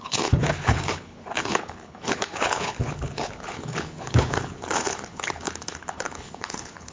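Potato chip packet crinkling and rustling as it is handled, with a few soft thumps in the first half.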